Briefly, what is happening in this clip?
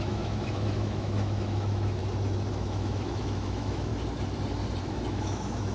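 Punni back-to-back multi-crop thresher running steadily under load.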